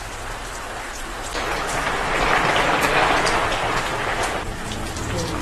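Steady rain falling, with scattered drops ticking.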